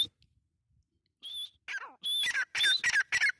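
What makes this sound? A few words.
grey francolin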